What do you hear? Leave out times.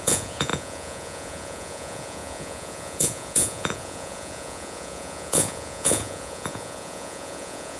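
Hammer blows on hot coil-spring steel resting on a steel anvil block, about fourteen in all, in quick groups of two to four with short pauses between. Each strike rings sharply and metallically. The smith is forging the blade.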